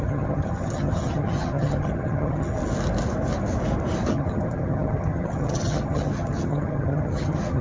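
Knife cutting raw meat into small pieces on a wooden chopping board: soft, repeated scraping slices, with a few light knocks of the blade on the board, the strongest near the end. Steady low background noise lies underneath.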